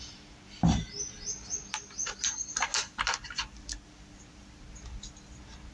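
A single knock on the wooden table, then a quick run of light clicks and taps from small plastic paint pots being handled. Some clicks carry short high squeaks.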